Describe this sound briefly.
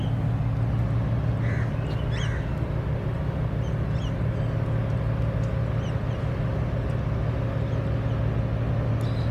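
A steady low mechanical hum, like an engine running, with a constant tone through it. A few faint short chirps sound high above it now and then.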